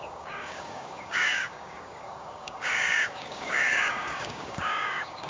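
Hooded crow cawing: a series of about six harsh caws, roughly a second apart.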